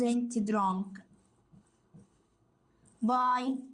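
A woman's voice speaking briefly at the start and again near the end. In the pause between, there is faint tapping and scratching of a stylus writing on the glass of an interactive whiteboard.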